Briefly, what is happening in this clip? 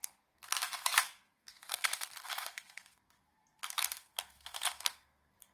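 Unmagnetised plastic Monster Go Pyraminx being turned fast by hand: about six short spurts of rapid clattering clicks with brief pauses between them, as it is solved out of the box.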